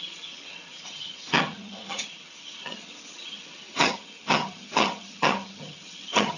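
A heavy fish knife slicing through a fish fillet, then chopping down through it into a wooden log chopping block: a few separate knocks, then a steady run of about two chops a second from about four seconds in.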